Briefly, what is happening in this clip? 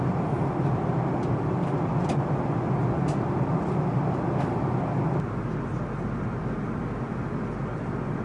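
Steady rumble and rush of air inside a large jet aircraft in flight, its engines and airflow heard through the cabin.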